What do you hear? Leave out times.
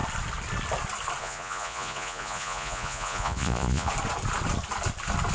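Water pouring steadily from a pipe into a concrete bathing tank, splashing onto the water surface.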